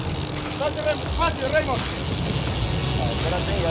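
Sportfishing boat's engines running with a steady low rumble, with short bursts of voices calling out over it.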